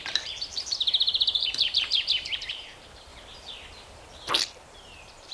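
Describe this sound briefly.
Birds chirping, with short calls repeating and several longer buzzy trills.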